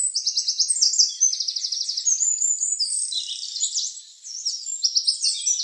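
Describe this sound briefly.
Small birds chirping and trilling nonstop, a dense chatter of high, rapid trills with a few brief lulls.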